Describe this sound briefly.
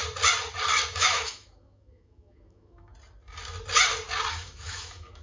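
Hand hacksaw cutting a brass strip clamped in a vise.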